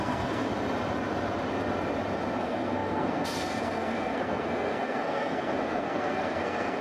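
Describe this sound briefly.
Class 67 diesel locomotive hauling a rake of Pullman coaches passes on the line.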